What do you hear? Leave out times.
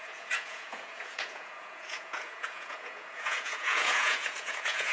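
Paper being sliced with freshly sharpened knives, a paper-cutting test of the edges.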